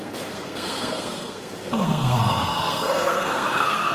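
Bagpipes blown comically out of tune about halfway in: a low note sliding steeply down, then a higher wavering note gliding upward, over the steady murmur of a large hall.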